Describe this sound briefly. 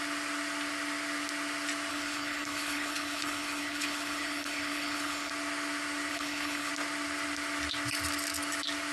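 Small plastic twisty-puzzle parts clicking and tapping as they are handled and fitted together. The clicks are sparse.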